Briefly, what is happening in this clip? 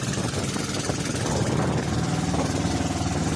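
Engine of a small wooden outrigger fishing boat running steadily.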